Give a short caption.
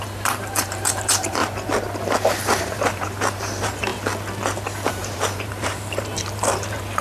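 Close-up eating sounds of instant noodles: chewing, wet mouth clicks and several slurps.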